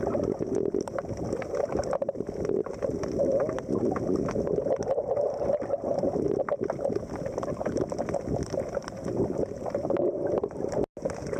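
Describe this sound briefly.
Muffled underwater ambience recorded by a submerged camera.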